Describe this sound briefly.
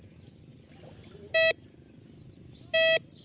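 Metal detector giving three short, high beeps, the first alone and the last two close together, as its search coil passes over a metal target in shallow seawater. Under them runs a steady low background noise.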